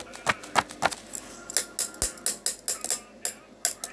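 A run of sharp taps and clicks, a few at first and then about three or four a second from near the middle on, with one low thump a little past halfway.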